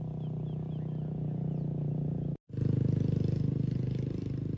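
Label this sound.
motorcycle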